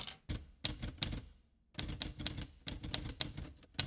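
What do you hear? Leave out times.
Manual typewriter keys clacking in rapid runs of strikes, broken by short pauses.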